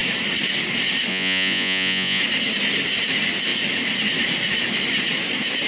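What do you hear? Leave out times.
Night chorus of crickets: a dense, rapidly pulsing trill, with a higher chirring that comes and goes.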